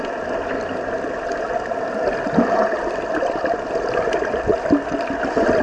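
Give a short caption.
Underwater ambience picked up by a GoPro Hero10 in its housing on the seabed: a steady droning hum over a wash of water noise.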